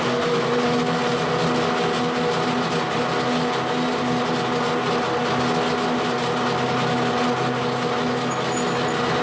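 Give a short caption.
Colchester Student metal lathe running steadily under power, its gearing whining, while the tool takes roughing cuts along a thin aluminium spindle that flexes against the tool, leaving a rough, scrapy finish.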